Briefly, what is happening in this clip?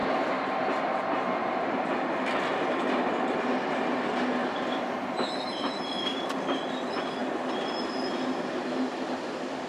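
Train of Corail passenger coaches rolling slowly out of the station, growing fainter as it pulls away. Its wheels give thin, high-pitched squeals on and off, with a few sharp clacks from the wheels on the track.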